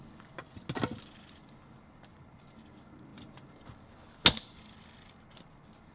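Dry firewood sticks being handled and broken: a quick cluster of wooden knocks about a second in, then one sharp, loud crack a little after four seconds, with faint small ticks in between.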